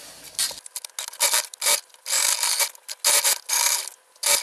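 Brother sewing machine stitching in a series of short runs with brief pauses, starting about half a second in.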